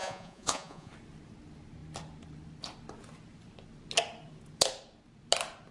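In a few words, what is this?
slime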